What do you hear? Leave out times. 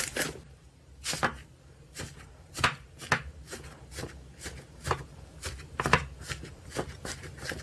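Hands squeezing and pressing crunchy slime, giving an irregular run of crackling, popping clicks.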